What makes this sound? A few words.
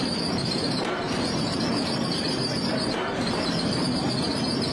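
forging press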